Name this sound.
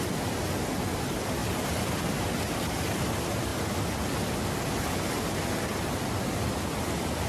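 river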